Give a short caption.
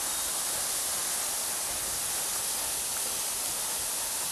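Steady rushing of a mountain stream's waterfall, an even, unbroken roar of falling water.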